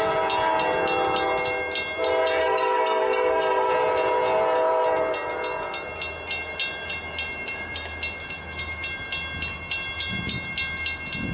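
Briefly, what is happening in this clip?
Diesel freight locomotive's multi-chime air horn sounding the grade-crossing signal, long, long, short, long, as the train approaches.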